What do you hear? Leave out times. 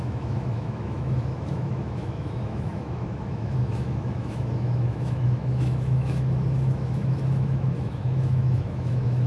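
A steady low hum throughout.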